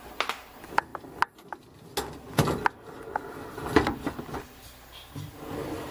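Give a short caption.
Maytag dishwasher starting a light cycle, heard from inside the tub: scattered clicks and knocks.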